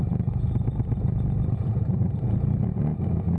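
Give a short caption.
An off-road vehicle's engine running steadily as it drives along a rough dirt trail, a loud low drone mixed with rumble from the ground.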